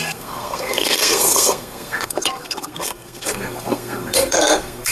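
A person eating ramen: slurping noodles and broth from a spoon, chewing, and a metal spoon tapping against a bowl and a steel pot, the sharpest taps near the end.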